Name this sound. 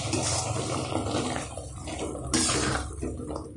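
frying pan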